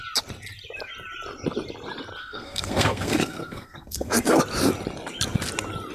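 Close-up chewing and lip-smacking of a mouthful of rice and katla fish head, irregular, with a few louder wet smacks.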